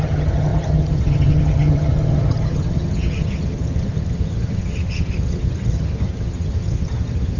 On a very hot summer day, crickets in the grass and small wind in the blades of grass.
Saint-Martin-de-Nigelles, France